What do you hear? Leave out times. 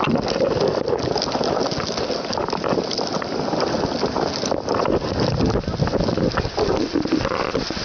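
A mass of hermit crabs crawling over one another, their shells clicking and clattering against each other and the rocks in a dense, rain-like patter, over a steady high hiss.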